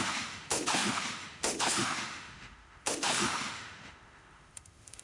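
Four AR-15 rifle shots fired at an uneven pace over about three seconds. Each is a sharp crack followed by a long fading echo.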